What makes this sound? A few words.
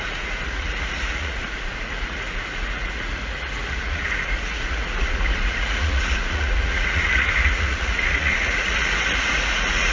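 rapids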